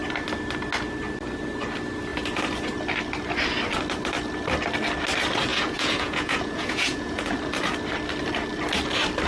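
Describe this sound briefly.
Irregular light clicking and ticking of N-gauge model track worked by hand, as metal rails are slid and pressed through the plastic sleepers of flexible track into a Unitrack section.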